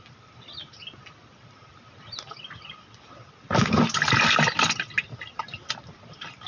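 A short burst of water splashing, about a second long, starting near the middle, with faint ticks and rustles before and after it.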